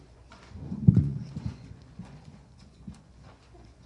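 A few dull knocks and thumps from microphone stands being handled and adjusted, picked up through the microphones, with a cluster of them about a second in.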